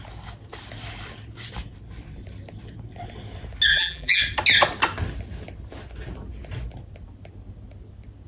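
Three-week-old rainbow lorikeet chick squeaking while being spoon-fed: a short burst of high, loud begging squeaks about three and a half seconds in, with faint soft squeaks and rustles otherwise.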